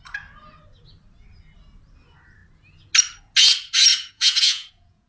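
Black francolin calling: four loud, harsh notes in quick succession about two and a half seconds in, after a faint short call near the start.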